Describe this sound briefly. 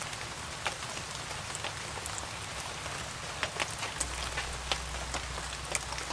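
Light rain pattering steadily, a dense run of small drops and ticks.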